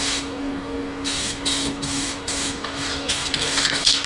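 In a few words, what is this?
spray can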